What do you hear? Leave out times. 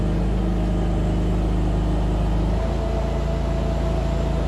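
Kanga mini loader engine running steadily while the machine is worked, its note shifting a few times as it is driven back and forth.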